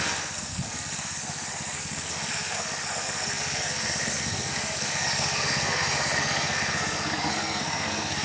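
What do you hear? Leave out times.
Powerland 420cc single-cylinder gas engine of a homemade chainsaw mill running on its first run, belt-driving the chainsaw bar.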